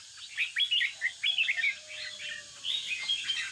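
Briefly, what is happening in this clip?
Caged red-whiskered bulbul singing: bright phrases of quick chirps, repeated with short pauses between them.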